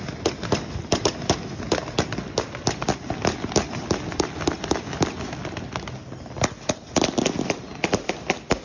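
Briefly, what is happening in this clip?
A 260-shot firework cake firing in rapid succession.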